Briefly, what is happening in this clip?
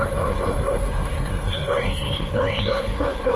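Dogs barking in quick runs of three to five barks, off and on.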